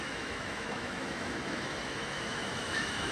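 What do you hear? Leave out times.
South Western Railway Class 450 Desiro electric multiple unit passing close by: a steady rush of wheel and train noise with a steady high whine running through it, and a few faint clicks from the wheels.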